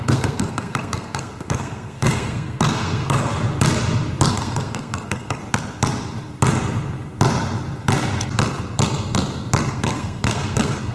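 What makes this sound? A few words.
basketball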